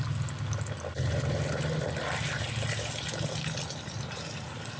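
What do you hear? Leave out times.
Sizzling in a hot nonstick frying pan as bok choy goes onto sautéed garlic.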